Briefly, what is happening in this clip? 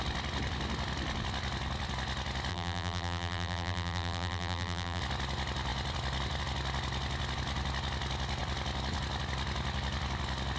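First-generation Dodge Ram's Cummins 5.9-litre inline-six turbodiesel idling steadily at a slow, cold idle of about 400 rpm, still cold after starting at −7 °F without a block heater.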